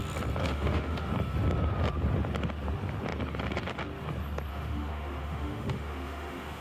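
Road traffic noise with a heavy low rumble and wind on the microphone. A steady high tone sounds for about the first two seconds.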